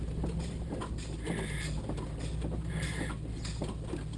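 A Jeep Wrangler JK's 3.8-litre V6 heard from inside the cab, running at low speed as it crawls over a rocky dirt trail. Under its steady low drone come scattered knocks and rattles from the body and suspension.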